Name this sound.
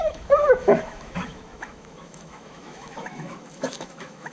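dog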